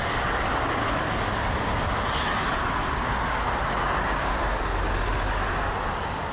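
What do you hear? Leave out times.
Riding noise from a camera on a moving bicycle: wind rumbling on the microphone and tyres on asphalt, with cars passing now and then on a road alongside.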